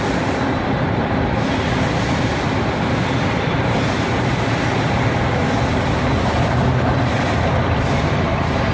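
CNC gantry milling machine's spindle running as its tool cuts into a steel workpiece under a stream of coolant: a steady mechanical noise with a faint hum and no sudden changes.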